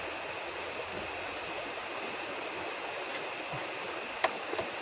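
Steady night chorus of frogs, heard as a constant hiss with several high unchanging tones, and a single light click a little before the end.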